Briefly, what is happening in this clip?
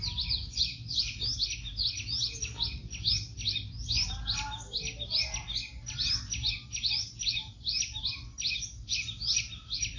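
Many small birds chirping in a dense, continuous chorus of rapid high chirps.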